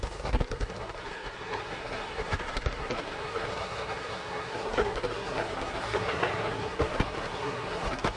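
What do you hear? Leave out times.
Hydraulic excavators working, their diesel engines running with a steady whine, with knocks and clanks from the buckets in the soil.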